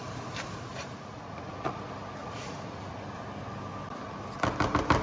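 A metal spoon knocking and scraping against a plastic tub several times in quick succession near the end, as a crumbly lentil-and-bulgur mixture is spooned in. Under it runs a steady kitchen background hum.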